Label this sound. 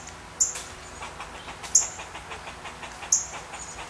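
squirrel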